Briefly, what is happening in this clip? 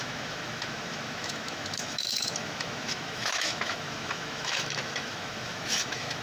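Scattered small metallic clicks and clinks as a screwdriver undoes the cover screws of a Xerox WorkCentre 5755/5855 fuser module and the parts are handled.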